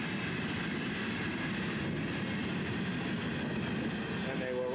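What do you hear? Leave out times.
Empty open-top hopper cars of a freight train rolling past close by: a loud, steady rumble and rattle of steel wheels on the rails.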